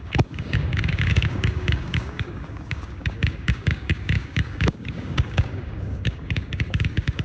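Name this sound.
fireworks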